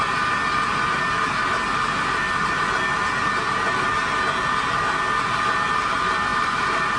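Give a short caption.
Diamond wire saw running dry, its wire cutting through a steel H-beam: a loud, steady whine over a grinding hiss.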